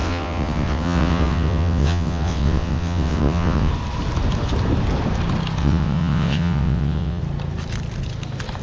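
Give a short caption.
Wind buffeting the microphone, a loud steady low rumble, with scattered light clicks and crackles over it.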